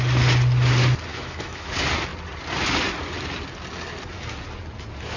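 Plastic poly tarp rustling and crinkling in repeated swishes as it is pulled and spread over a woodpile. A low steady hum, the loudest sound at first, cuts off suddenly about a second in.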